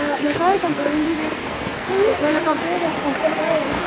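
Indistinct chatter of several people's voices, overlapping, with a steady rushing hiss underneath.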